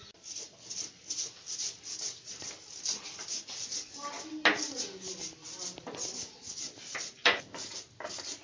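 A stone hand grinder (Nepali silauto and lohoro) grinding spices into a paste, the hand stone scraping back and forth over the flat stone about three strokes a second. Two strokes, about halfway through and later on, come out sharper and louder.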